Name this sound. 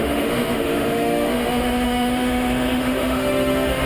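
car engine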